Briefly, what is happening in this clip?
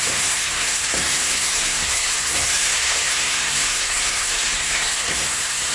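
Sliced eggplant, onion and bell peppers sizzling as they are stir-fried in a frying pan. A wooden spatula stirs and scrapes them, with a few sharp taps against the pan.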